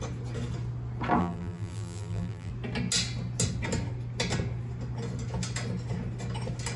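Small black screws and the turkey fryer's metal stand parts being handled and fitted by hand: a few light clicks and knocks, the sharpest about three seconds in, over a steady low hum.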